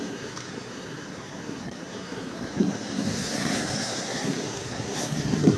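Street traffic: a passing car whose noise swells and fades about halfway through, over the steady hum of the street. Low thumps come about two and a half seconds in and, louder, near the end.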